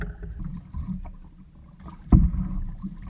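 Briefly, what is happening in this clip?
Paddle strokes from an open canoe.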